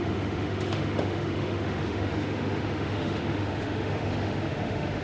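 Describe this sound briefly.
Steady low machine hum in the room, even in level throughout.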